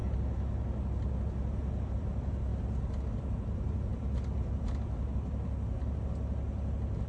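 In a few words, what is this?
truck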